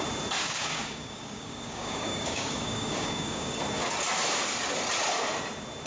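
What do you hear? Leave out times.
Dishes, trays and cutlery clattering in a stainless-steel sink as they are washed by hand, with running and splashing water in bursts a few times, over a steady background hum.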